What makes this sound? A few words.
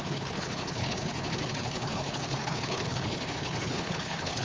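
embroidery machine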